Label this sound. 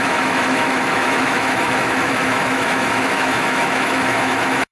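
milling machine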